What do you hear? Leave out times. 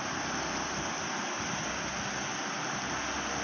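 Diesel engine of a single-drum road roller running steadily as it rolls over a loose gravel layer.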